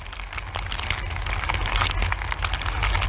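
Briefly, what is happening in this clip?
Dishwasher wash cycle heard from inside the tub: the circulation pump hums low and steady while the spray arm throws water that hisses and splashes against the racks and walls.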